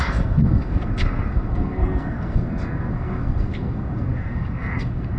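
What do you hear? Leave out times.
Combat lightsaber blades, hard polycarbonate tubes, clacking together as two fencers exchange blows.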